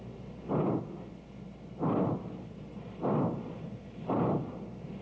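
Union Pacific Big Boy 4-8-8-4 articulated steam locomotive starting a heavy freight train. The stack gives five heavy exhaust chuffs about a second apart, coming slightly quicker as it gathers speed.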